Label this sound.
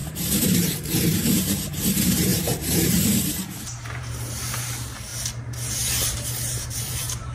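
paint roller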